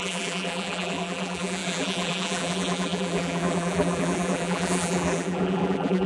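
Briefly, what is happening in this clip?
Union Pacific diesel-electric freight locomotives running as they move past, with a steady engine hum under a dense hiss of wheel and rail noise.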